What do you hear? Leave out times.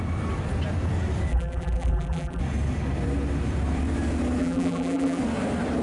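Muscle cars driving past one after another, their engines and exhausts giving a steady, loud low drone.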